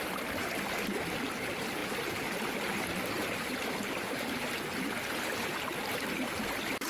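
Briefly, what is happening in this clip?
Running water flowing steadily, a continuous rushing.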